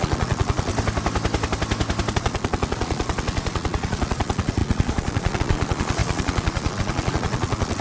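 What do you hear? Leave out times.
Helicopter close by, its rotor blades chopping in a fast, even beat over a steady low hum.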